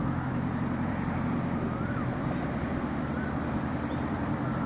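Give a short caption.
Motor vehicle traffic passing.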